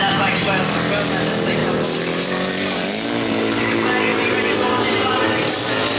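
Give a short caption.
Several grasstrack racing sidecar outfits' engines revving hard as they race. The engine pitch rises and falls again and again as they accelerate, shut off for corners and pass by.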